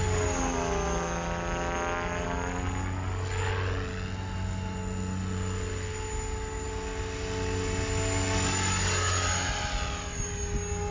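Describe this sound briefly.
KDS Innova 550 electric RC helicopter flying 3D aerobatics on short 520 mm main rotor blades: a steady high whine under the rotor sound, and blades slapping the air.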